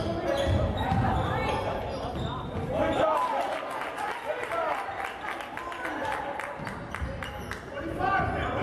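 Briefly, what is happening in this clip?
Basketball being dribbled on a hardwood gym floor, bouncing again and again, under the steady talk of spectators, with the echo of a large gym.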